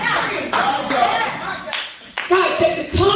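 Hand clapping in quick, irregular strokes through the first half, with raised voices calling out over it; in the second half a loud voice carries on in long exclamations.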